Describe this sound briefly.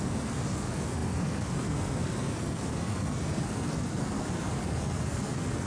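Steady pink noise: an even, unchanging rushing hiss weighted toward the low end.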